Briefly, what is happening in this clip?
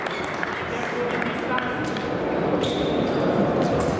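Épée fencers' footwork on the piste in a large sports hall: scattered stamps and knocks with a few brief high squeaks, over a steady murmur of voices.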